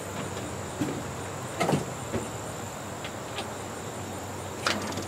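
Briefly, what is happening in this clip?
A few scattered clunks and knocks from the cab of an old International fire truck as someone climbs in.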